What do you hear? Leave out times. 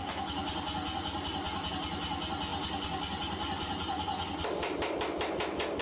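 Anyang 33# pneumatic power hammer running.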